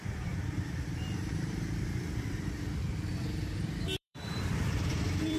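Busy road traffic: vehicle engines and road rumble in a steady din. The sound cuts out for a moment about four seconds in, and a steady pitched sound comes in near the end.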